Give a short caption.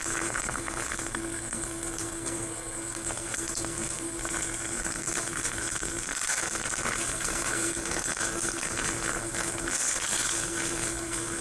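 Clear plastic packaging crinkling and rustling as printed papers are handled and slid out of it.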